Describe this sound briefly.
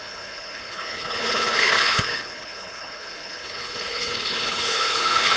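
Skew chisel shaving a spinning magnolia bottle blank on a wood lathe, over the lathe's steady hum.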